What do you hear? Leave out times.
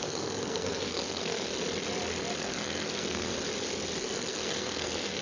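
A pack of dirt-track racing go-karts running at speed, their engines making a steady, continuous buzz.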